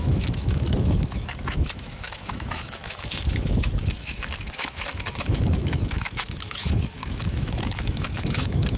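A pocketknife slicing through cardboard: irregular crackling cuts and tearing, with dull thumps as the cardboard is handled and wind buffeting the microphone.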